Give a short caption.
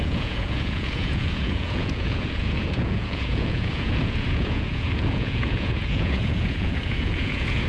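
Mountain bike on a singletrack trail: wind rumbling on the microphone along with tyre and trail noise.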